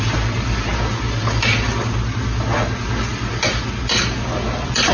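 Metal spoon clinking against the rim and side of a stainless steel frying pan while stirring pork: a handful of sharp, separate clinks, two of them close together near the end.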